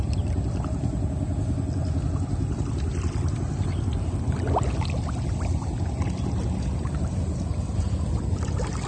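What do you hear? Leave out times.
Shallow paddy water sloshing and dripping as a wet gill net is pulled up and handled, over a steady low rumble.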